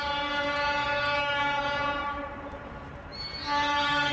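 Horn of a Budd RDC rail diesel car sounding two blasts: the first fades out a little after two seconds in, and a second starts near the end.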